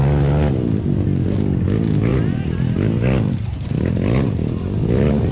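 Motorcycle engine running at a steady pitch, then revving up and down from about half a second in.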